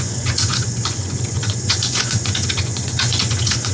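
Typing on a computer keyboard: a run of quick, irregular key clicks, faint, over a low steady hum.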